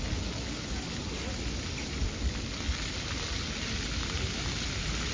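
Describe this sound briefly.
Steady hiss and splash of a large fountain's water jets falling into its basin.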